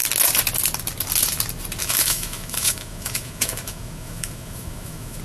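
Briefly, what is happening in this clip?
A 2023 Prizm football card pack's wrapper being torn open and crinkled by hand.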